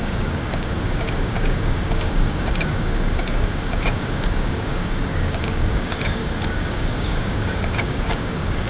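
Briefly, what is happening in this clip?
Computer keyboard being typed on in scattered, irregular keystrokes, over a steady low hum.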